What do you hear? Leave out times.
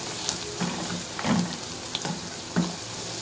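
Sliced onions with spices and ginger-garlic paste sizzling in hot oil in a pan, with a spatula stirring them and scraping the pan now and then.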